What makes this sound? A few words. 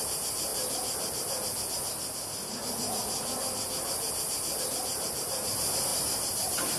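insects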